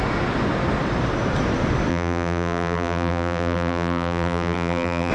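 Steady ambient noise of a large railway station: an even rush with faint steady hums that come and go.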